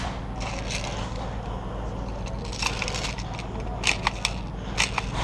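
Footsteps crunching on dry leaves and twigs, with several sharp clicks and snaps, a cluster of them a bit past the middle, and a single low thump near the end.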